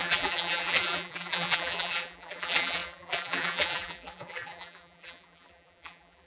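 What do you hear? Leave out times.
Tippmann Boss hand-operated leather stitcher sewing through a leather holster, its needle mechanism making a rapid clacking with each stroke.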